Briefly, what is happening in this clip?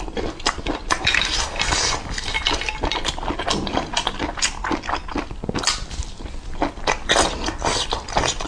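Close-miked chewing and biting of abalone: a dense, irregular run of small mouth clicks and smacks.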